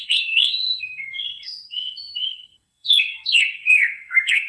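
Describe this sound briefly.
Male greater green leafbird (cucak ijo) singing in several loud bursts of rapid chattering warble, mixed with sharp clicks and separated by short pauses. The last two phrases end in quick trills that slide down in pitch.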